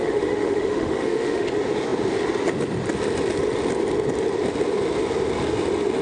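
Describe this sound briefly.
Steady rolling rumble of longboard wheels on asphalt, mixed with wind rushing over the microphone.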